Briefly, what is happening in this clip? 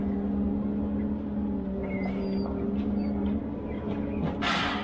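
Ponsse Elephant forwarder's diesel engine running at a steady pitch while its crane works.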